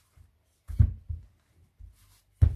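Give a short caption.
Wooden rolling pin rolling out a sheet of croissant dough on a counter.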